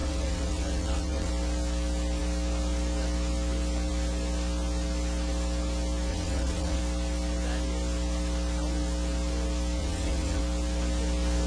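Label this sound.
mains hum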